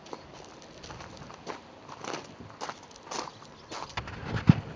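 Footsteps of people walking at a steady pace, about two steps a second, with a louder thump near the end.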